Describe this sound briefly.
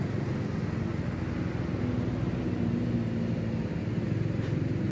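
Motorcycle engine running with a steady rumble of road and wind noise while riding through city traffic.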